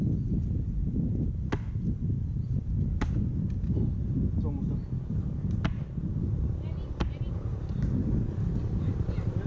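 A coconut being struck against a rock to crack it open: four sharp knocks, about one to two and a half seconds apart, over a steady low rumble.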